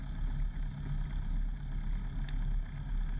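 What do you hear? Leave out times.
Light single-engine aircraft's piston engine and propeller running steadily at low taxi power, heard from inside the cockpit.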